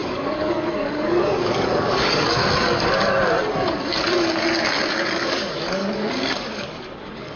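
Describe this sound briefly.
A 1/10-scale RC crawler's brushed 540 electric motor and gear drivetrain whining at low, wavering pitch, with crunching of dry leaves and rock under the tyres, the sound slowed to half speed.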